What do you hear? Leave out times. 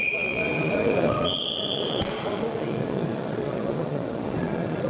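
Arena crowd chattering and shouting without pause, cut through by short, steady blasts of a referee's whistle.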